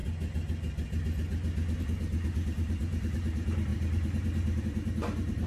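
Motorcycle engine idling steadily, with one short knock about five seconds in.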